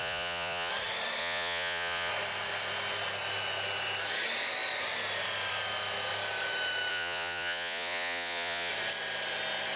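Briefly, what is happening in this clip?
DeWalt circular saw fitted with a 2.2 kW Bosch angle-grinder motor, running under a varying load.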